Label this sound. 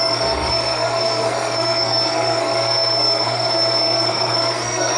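air pump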